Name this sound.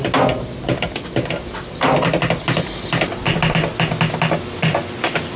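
sprinkler timer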